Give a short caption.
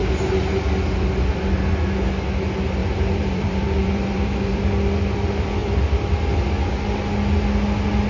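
Seibu 2000 series electric train running, heard from inside the car: a steady low rumble with a motor hum that slowly rises in pitch as the train gathers speed.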